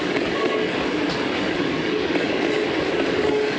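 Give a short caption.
Intercity passenger coaches rolling past on the rails, their wheels running over the track.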